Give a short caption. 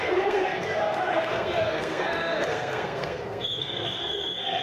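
Several voices shouting and calling out over a wrestling bout in a large echoing gym.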